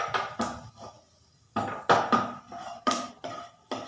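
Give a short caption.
A spatula knocking and scraping against a non-stick kadai while stirring cumin seeds frying in oil: a dozen or so irregular clinks, each ringing briefly.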